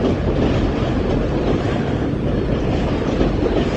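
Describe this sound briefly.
Sri Lanka Railways S8 diesel multiple unit's horn.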